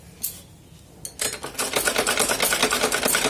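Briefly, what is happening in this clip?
Sewing machine running, stitching a seam through the blouse fabric and its pinned lining with fast, even ticking of the needle.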